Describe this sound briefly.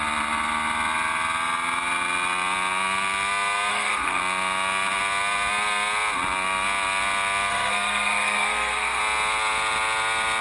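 Ducati Panigale V4's 90-degree V4 engine running hard on track, its pitch rising and falling with the throttle.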